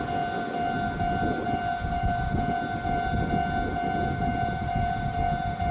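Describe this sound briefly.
Railway level-crossing warning bell ringing continuously, a repeating high tone, over a steady low rumble.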